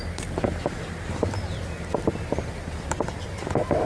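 Footsteps on a dirt track: irregular short steps, a few a second.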